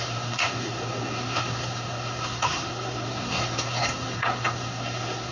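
A handful of small, scattered clicks and taps from an Allen wrench being fitted to the set screw on the hub of a furnace blower's plastic squirrel-cage fan wheel. The loudest click comes about four seconds in.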